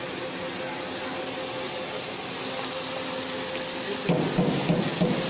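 Twin-screw snack extrusion line and its rotary cutter running: a steady mechanical whir and hiss with a high whine. From about three and a half seconds in, a fast, irregular clatter is added.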